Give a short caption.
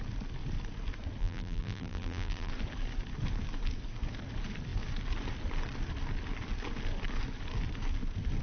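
Mountain bike rolling along a dirt and gravel road: a steady crackling rush of tyre noise mixed with wind noise on the camera's microphone.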